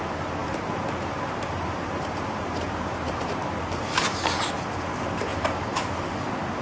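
A page of a large book being turned by hand: a short paper rustle and flick about four seconds in, then a couple of light paper ticks, over a steady faint hiss.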